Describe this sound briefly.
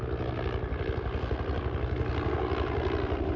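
Two helicopters, a Bell UH-1H Huey and an AS350 AStar, flying past.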